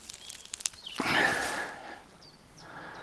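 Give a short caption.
Fresh green grass blades rustling and crackling as they are handled in the hands close to the microphone.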